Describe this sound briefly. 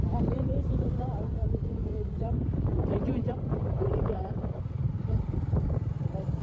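Motorcycle engine running as the bike rides along a rough dirt track, a steady low rumble throughout, with voices heard over it.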